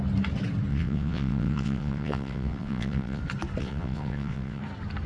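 Motorboat engines running: a steady low drone whose pitch shifts up and down, with a few short sharp clicks.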